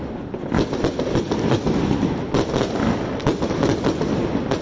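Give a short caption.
Aerial fireworks bursting overhead in a dense, loud barrage of rapid bangs and crackling, almost without pause.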